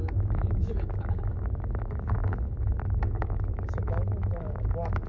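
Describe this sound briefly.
Car cabin road noise from driving on an unpaved dirt road: a steady low rumble with frequent small knocks and rattles from the bumpy surface.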